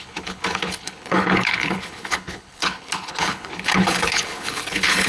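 Screwdriver, small screws and the circuit board clicking and clattering on a tabletop as the main board of a calculator is unscrewed and freed from its plastic case. A few faint clicks, then from about a second in a quick run of sharp knocks and clinks.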